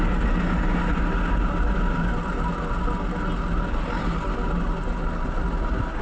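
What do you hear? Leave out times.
A motorcycle riding in traffic, heard from the bike itself: a steady mix of engine, wind and road noise.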